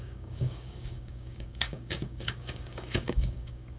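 Tarot cards being handled and drawn from the deck: faint card slides with a handful of sharp snaps.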